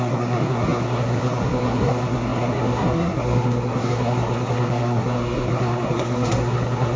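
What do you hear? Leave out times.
Steady, loud hum with an even rushing noise from a room's air-handling machinery.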